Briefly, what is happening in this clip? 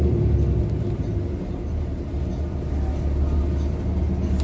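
Road traffic at a city intersection.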